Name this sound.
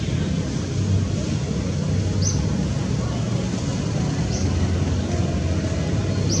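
bird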